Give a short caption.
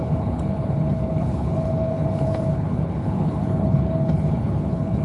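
Inside the carriage of a Class 390 Pendolino electric train running at speed: a steady low rumble, with a faint high whine that comes and goes.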